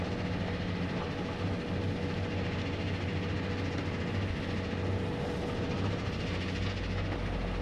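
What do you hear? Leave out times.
Rock crushers running.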